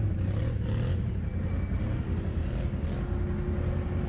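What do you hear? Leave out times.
ATV engine revving up and down under throttle while riding, its pitch rising and falling over and over.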